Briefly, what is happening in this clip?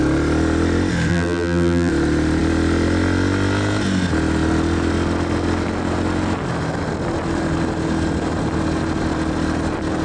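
Dirt bike engine pulling away.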